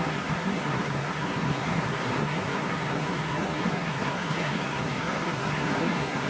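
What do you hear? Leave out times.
Loud, steady mechanical drone with a low hum, unchanging throughout.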